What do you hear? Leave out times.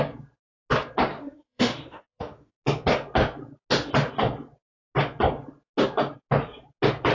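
Clogging footwork: shoes striking a bare concrete floor in a quick, steady run of sharp taps grouped in twos and threes, the double-toe step danced over and over.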